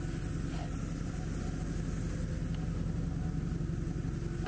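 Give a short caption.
A small engine running steadily at an even speed, a constant low drone with no change in pitch.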